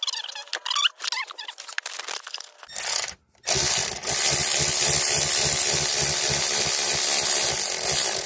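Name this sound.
electric ratchet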